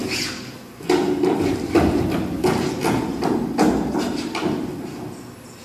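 A quick series of knocks and thuds, about three a second, like footsteps stamping on a wooden stage floor, fading toward the end.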